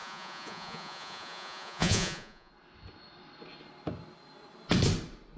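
A pneumatic nail gun fires twice, about three seconds apart, driving nails through laminate stair nosing. Each shot is a sharp bang with a short fading tail, over a steady background hiss that drops after the first shot.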